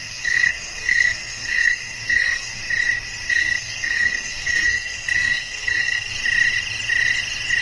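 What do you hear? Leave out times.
Night-time outdoor chorus of frogs and insects.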